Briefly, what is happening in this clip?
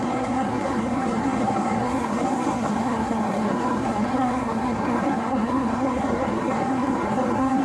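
Steady running noise inside an SMRT C151 train carriage moving through a tunnel: a continuous rumble of wheels on rail and running gear, with a faint steady hum over it.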